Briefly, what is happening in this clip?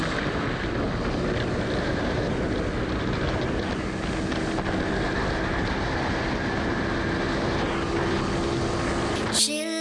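Motorcycle engine accelerating from the rider's seat.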